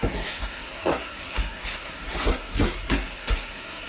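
A string of irregular knocks and rustles from packaging being handled and opened on a table, as a boxed jersey is unpacked; the loudest knocks come about two and a half seconds in.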